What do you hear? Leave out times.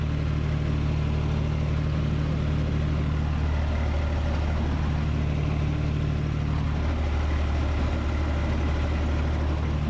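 UTB 445 tractor's diesel engine running steadily, heard from inside its cab.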